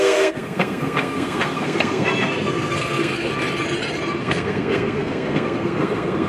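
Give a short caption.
Polson Logging Co. No. 2 steam locomotive blowing its chime whistle, three blasts with the last the longest, as it passes.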